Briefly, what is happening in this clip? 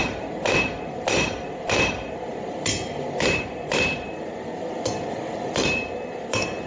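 A 32-ounce hammer striking hot half-inch square steel bar on an anvil, forging a taper.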